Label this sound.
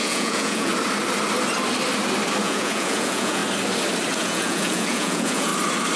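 fire truck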